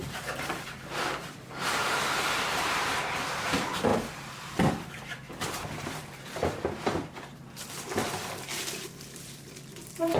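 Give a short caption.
Cardboard packaging and plastic wrap being handled while a blender is unboxed: the box is slid and opened, and parts are lifted from a moulded pulp tray.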